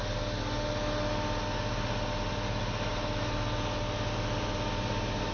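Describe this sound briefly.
Mobile crane's engine running steadily, an even engine hum with several steady tones, while the crane holds a sailboat in its lifting sling.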